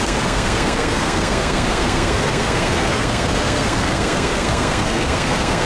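Steady, even hiss of microphone background noise, with no other distinct sound.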